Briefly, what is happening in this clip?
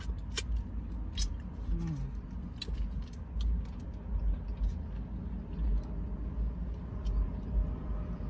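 Scattered clicks and rustles of hands handling fried chicken and tearing at a small paper condiment packet, over a steady low rumble inside a car.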